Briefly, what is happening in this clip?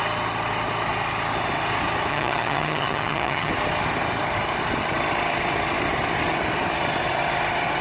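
Small petrol engine of a two-wheel walk-behind tractor running steadily while it drives a CAEB mini round baler gathering hay.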